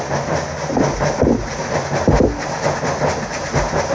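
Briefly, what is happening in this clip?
Large double-headed bass drums of a Mexican danza troupe beating a fast, steady, driving rhythm, with a constant rattling hiss over the beat.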